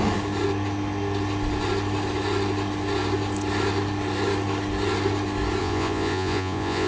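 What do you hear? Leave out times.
A Tormek sharpener's motor hums steadily while the edge of a serrated knife is held against its turning felt honing wheel to deburr the serrations.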